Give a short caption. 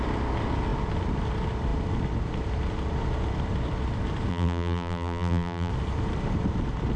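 A motor vehicle running on the move: a steady low rumble with a faint hum that drifts slowly up and down in pitch.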